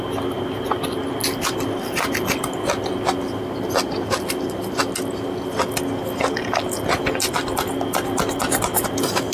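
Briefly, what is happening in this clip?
Close-miked chewing and wet mouth clicks of a man eating rice and chicken liver and gizzard curry by hand, many short sharp smacks in an uneven run.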